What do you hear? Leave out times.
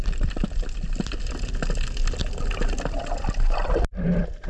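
Water sloshing and bubbling, heard underwater.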